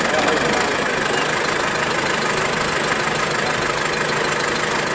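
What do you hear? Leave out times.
A vehicle engine idling steadily, with people's voices faint at times.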